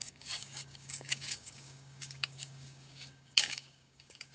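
Tin snips cutting through white vinyl J channel: a run of short, sharp snips, the loudest cut about three and a half seconds in.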